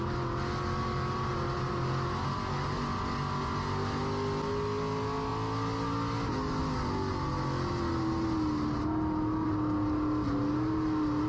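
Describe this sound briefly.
Semi Late Model race car's V8 engine running hard at racing speed.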